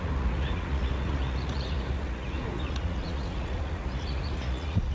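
Passing autorack freight train, a steady low rumble, with birds chirping now and then.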